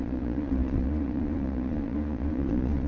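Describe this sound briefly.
A car driving on city roads.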